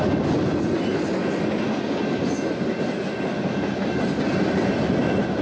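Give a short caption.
Freight train cars, mostly loaded centerbeam lumber flatcars, rolling steadily past: a continuous loud noise of steel wheels on the rails.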